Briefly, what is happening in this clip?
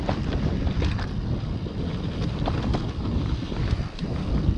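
Wind buffeting the microphone over tyre noise as a mountain bike rolls down a dirt trail, with a few sharp knocks from the bike rattling over bumps.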